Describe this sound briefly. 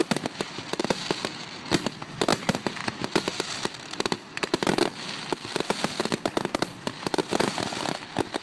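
Fireworks display: a dense, continuous barrage of aerial shell bursts, bangs following one another rapidly with no pauses.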